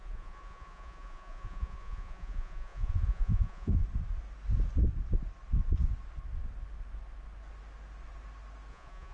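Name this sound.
thumps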